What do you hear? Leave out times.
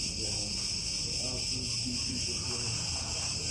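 A chorus of cicadas singing: a steady, loud, high-pitched shrill buzz that does not let up.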